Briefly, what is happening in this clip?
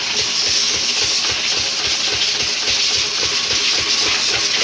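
High-pressure washer jet spraying water over a tractor's engine and chassis.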